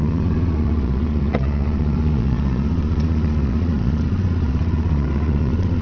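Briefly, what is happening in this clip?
ATV engine running steadily, heard up close from on board the quad.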